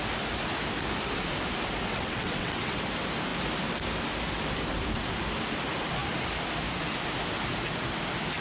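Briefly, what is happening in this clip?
Steady rushing of a creek's cascades, with no distinct events.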